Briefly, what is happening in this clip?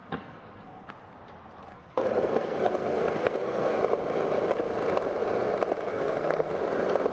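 Skateboard wheels rolling over concrete.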